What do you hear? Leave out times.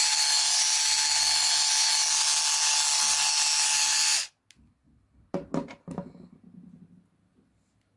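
Dearling 3-in-1 cordless lady shaver with its foil shaver head fitted, its small electric motor running with a steady high whine while it is drawn over arm hair.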